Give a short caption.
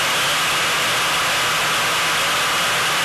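Vintage two-stroke snowmobile engine idling steadily, very loud and close to the microphone.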